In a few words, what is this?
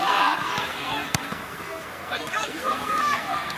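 voices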